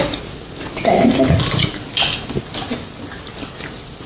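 Children chewing jelly beans: faint, scattered small mouth clicks.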